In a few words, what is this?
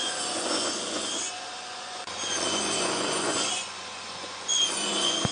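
power saw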